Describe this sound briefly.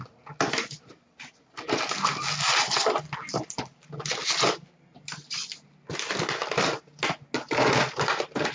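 A hobby box of hockey cards being opened by hand and its foil packs handled: a string of irregular scratchy rustles.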